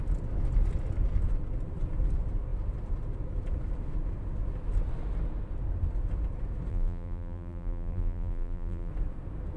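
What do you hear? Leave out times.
Inside the cabin of a Toyota Noah 70-series minivan driving downhill.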